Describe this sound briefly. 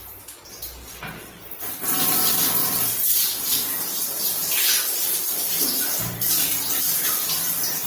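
Hand-held shower spraying water onto a wet cat and the bathroom tiles.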